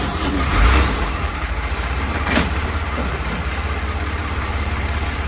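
1964 Mercedes 220's straight-six petrol engine, just started, swelling briefly about half a second in and then settling into a steady idle.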